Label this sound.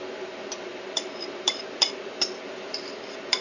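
mixing bowl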